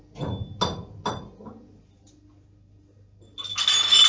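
Barbell gear being handled between lifts: a thud and about three ringing metal clinks in the first second and a half, then, near the end, a loud continuous metallic jangle as the barbell is worked at its plates.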